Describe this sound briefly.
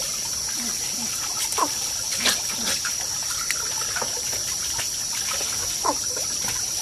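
Steady, high-pitched drone of insects such as crickets or cicadas.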